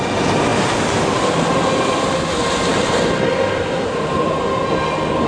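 Storm wind and heavy surf making a loud, steady roar, with a faint steady whine running through it.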